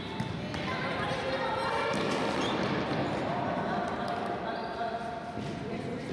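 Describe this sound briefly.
Raised voices of players and onlookers calling out during an indoor futsal match, with occasional sharp thuds of the ball being kicked and bouncing on the hard court.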